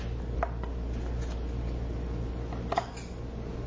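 Light knocks and clicks of refrigerated cookie dough rounds and a plastic tray against a Farberware metal baking pan: about five separate taps, the loudest about three seconds in, over a steady low hum.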